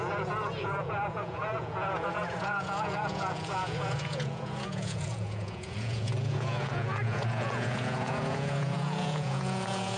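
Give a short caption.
Engines of several folkrace cars racing on a dirt track, their revs rising and falling over and over as the cars accelerate and slow for corners.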